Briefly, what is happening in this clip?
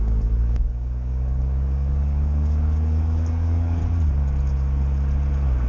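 Exhaust of a VW Golf 7 GTI Clubsport's 2.0-litre turbocharged four-cylinder through a Friedrich Motorsport 76 mm cat-back system with front silencer, heard close to the tailpipes while driving.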